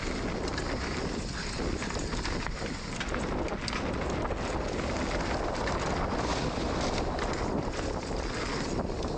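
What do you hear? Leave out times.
Wind buffeting the microphone of a moving rider: a steady low rumble, with a few brief knocks.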